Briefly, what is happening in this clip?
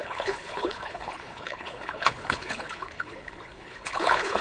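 Shallow stream water splashing and sloshing as a person wades and gropes with her hands underwater for fish, over the stream's steady flow. The splashing comes and goes in several louder spells.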